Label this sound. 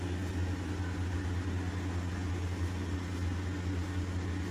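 motor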